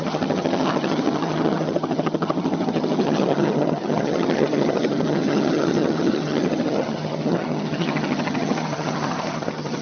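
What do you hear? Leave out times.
Crop-spraying helicopter flying low and close, its rotor blades beating in a fast, even chop that stays loud throughout.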